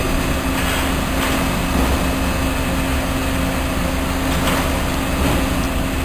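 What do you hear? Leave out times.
Steady low hum of container-handling machinery on a container gantry crane working over a ship's hold.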